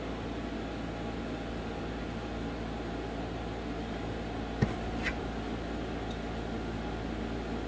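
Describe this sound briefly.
Steady machine-like whir filling the room.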